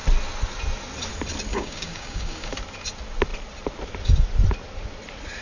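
Volvo 730 semi truck driving at road speed, heard inside the cab: a steady low engine and road rumble, with a few short knocks and thumps, the heaviest about four and a half seconds in.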